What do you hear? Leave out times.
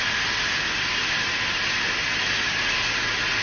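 Hexagonal wire netting machine running with a steady, loud mechanical whine and hiss.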